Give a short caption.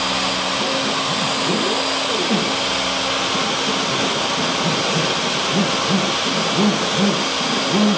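A Craftsman 2 hp router on a CNC Mogul machine spins a 1/16-inch tapered ball-nose bit through cedar, profiling lettering. It makes a steady high whine and hiss, with a low hum that wavers underneath.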